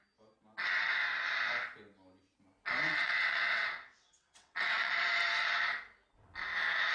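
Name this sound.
parrot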